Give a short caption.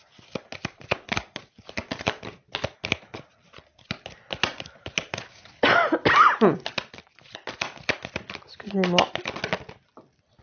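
A deck of oracle cards being shuffled by hand.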